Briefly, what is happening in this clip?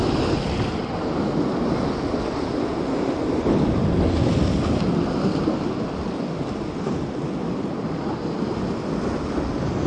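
Sea waves washing in, with wind rumbling on the microphone, swelling and easing in surges.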